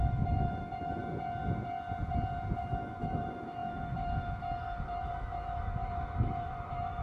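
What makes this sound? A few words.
level crossing bell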